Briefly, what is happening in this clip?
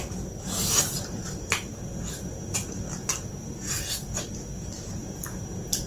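Close-up mouth sounds of eating a soft cheesecake: wet chewing and sharp lip smacks in irregular clicks.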